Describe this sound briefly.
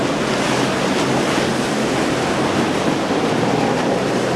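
Choppy inlet water rushing and splashing around a center-console boat running through the waves, with wind on the microphone. Its Yamaha outboard engine drones underneath, shifting in pitch now and then.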